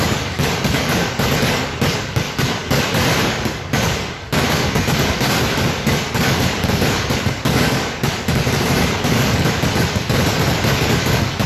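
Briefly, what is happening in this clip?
Kerala-style vedikkettu firecracker barrage.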